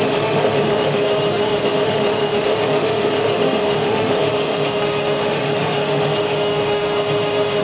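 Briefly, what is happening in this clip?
WM210V benchtop metal lathe running steadily with a constant motor whine while its cutter takes a pass along a spline groove in a steel half-axle.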